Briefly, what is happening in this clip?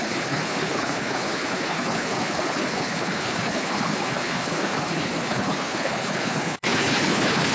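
Iguaçu Falls' cascades and rapids, a steady heavy rushing of falling water.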